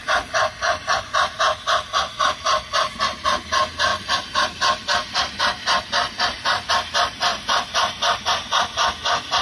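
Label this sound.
model train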